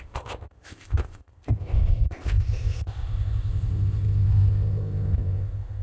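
A car door handle and door click and knock. Then a classic Mini's engine starts and runs loud and steady, revving as the car pulls away, and the sound cuts off suddenly near the end.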